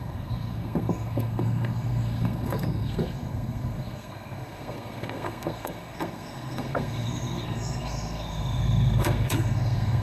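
Metal screwdriver shaft clicking and scraping against the microwave's sheet-steel chassis and high-voltage capacitor terminals while it is worked in to discharge the capacitor, with scattered light clicks and two sharper ones about nine seconds in, over a low rumble.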